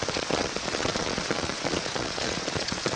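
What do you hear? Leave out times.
Steady rain falling outdoors, an even hiss with many small drop hits throughout.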